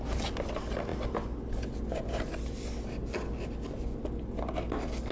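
A cardboard toy box being handled and pried open by hand: scattered light clicks and rustles of cardboard and packaging, busier and louder near the end.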